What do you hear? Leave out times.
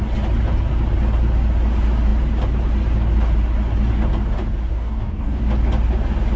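Outrigger fishing boat's engine running steadily under way, a loud, unbroken low rumble with the hiss of water and wind.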